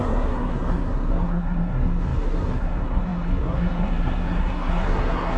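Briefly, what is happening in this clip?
Road traffic: vehicles drive past one after another, each swelling and fading, over a steady low hum.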